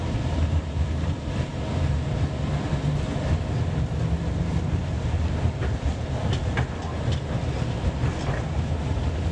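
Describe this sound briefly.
Tram running along its track, heard from inside the car.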